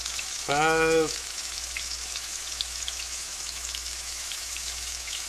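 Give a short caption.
Flour-dredged axis deer backstrap pieces frying in grease in a cast iron skillet.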